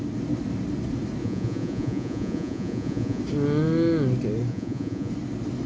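Steady low room hum, with a man's voice giving one short wavering hum about three and a half seconds in.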